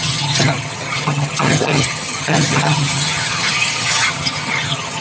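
Chicken pieces and potatoes sizzling in masala in a frying pan as a spatula stirs and turns them, scraping and knocking against the pan several times. A steady low hum runs underneath.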